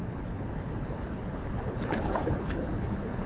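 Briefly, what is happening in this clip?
Shallow river water rushing steadily around a kneeling angler's hands.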